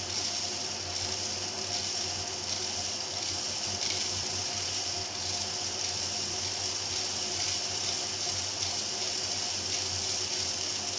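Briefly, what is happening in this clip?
Home-built vacuum cocoa winnower running: a vacuum motor's steady suction hiss and hum through PVC pipes, with cracked cacao bean pieces rattling down the pipe while the light husks are drawn off.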